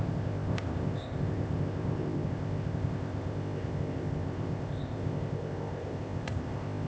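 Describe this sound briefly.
Hydraulic elevator's pump motor running with a steady low hum as the car rises, heard from inside the cab.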